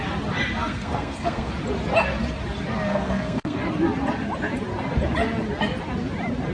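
A dog barking several times in short separate barks, over people talking in the background.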